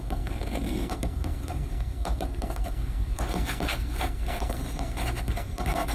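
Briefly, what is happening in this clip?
Irregular scratching and clicking, like a pencil or pen on paper, over a steady low hum.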